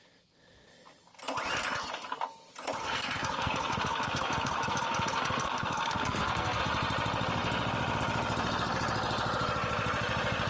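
Small gasoline engine on a portable water transfer pump being started: it fires about a second in, falters briefly, then catches and runs steadily with a fast, even beat.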